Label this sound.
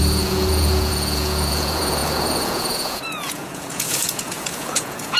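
crickets, birds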